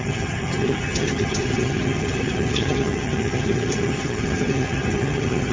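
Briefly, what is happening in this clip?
Bathroom sink tap running steadily, with small scattered splashes as shaving lather is rinsed off the face.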